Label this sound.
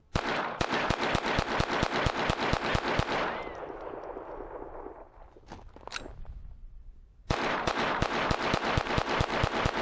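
pistol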